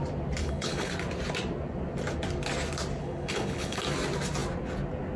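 Small cardboard lipstick boxes handled and knocked together in the hands: scattered light clicks and taps, the sharpest few about two and a half to three and a half seconds in.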